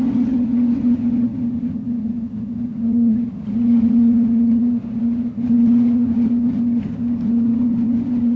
Chacaltaya - Wind singing in an old tube on the top of the mountain
On the top of the mountain, the wind is howling in the old installation of the ski station of Chacaltaya, Bolivia. The station was the highest in the world, and stops a few years ago, because of the smelting of the ice (du to global warming).
The teleski cable and tube is still there and the wind sing in it!
Sound recorded by a MS setup Schoeps CCM41+CCM8 with a Cinela Zephyx Windscreen
Sound Devices 788T recorder with CL8
MS is encoded in STEREO Left-Right
recorded in february 2014 on the top of Chacaltaya Mountain, above La Paz, Bolivia.
Bolivia